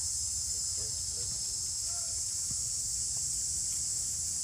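Steady, high-pitched chorus of insects, with a steady low rumble underneath and a few faint voices.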